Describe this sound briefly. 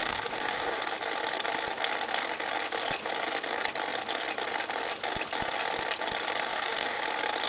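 Thin stream of tap water running from a kitchen faucet into a stainless steel sink, a steady splashing hiss, with small irregular clicks as a cat laps at the stream.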